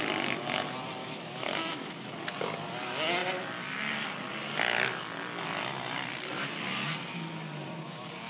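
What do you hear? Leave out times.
Motocross dirt bike engines revving up and down as the riders go round the track, the pitch rising and falling with each throttle change.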